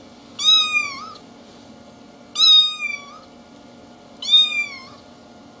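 Young kitten mewing: three high-pitched mews about two seconds apart, each dropping in pitch at the end.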